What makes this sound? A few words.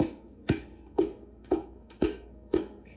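cake pan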